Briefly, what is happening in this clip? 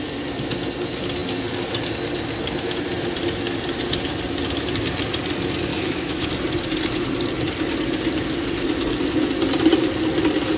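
N scale model train running past on the layout.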